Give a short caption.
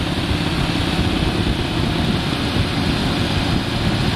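Steady engine drone with wind and road noise from a vehicle cruising along a winding road.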